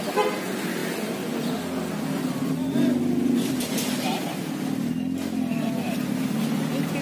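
A steady low motor hum, most likely a vehicle engine running nearby, louder for a moment between two and a half and three and a half seconds in, under the chatter of people close by.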